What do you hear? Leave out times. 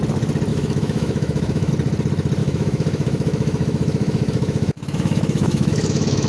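Engine of a motorized outrigger boat running steadily under way, with wind and water noise.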